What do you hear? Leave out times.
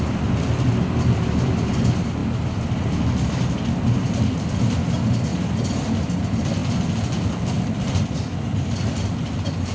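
Cabin noise inside a Bogdan A092 city bus on the move.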